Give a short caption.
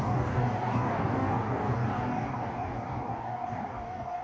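Heard from inside the carriage, a C151C metro train running between stations.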